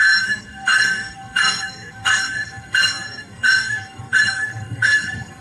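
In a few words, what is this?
train bell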